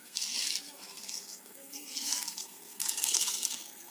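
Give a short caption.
Several short rustles as the green plastic bottle trap is handled.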